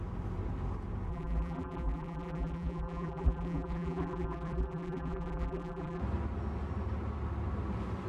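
Fire department boat's engine running steadily, a continuous low drone with a constant hum.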